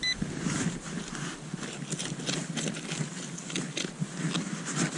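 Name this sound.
pinpointer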